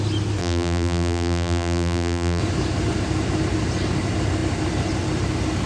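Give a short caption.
Steady outdoor traffic noise with a low hum, broken by a few short bird chirps.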